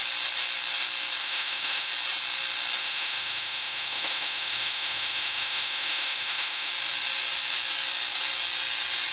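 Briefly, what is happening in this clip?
Steady high-pitched electrical hiss from a high-voltage discharge setup.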